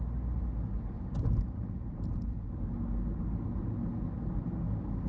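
Steady low road and tyre rumble inside a car cruising at expressway speed, with a brief louder bump about one and a half seconds in and a few short clicks.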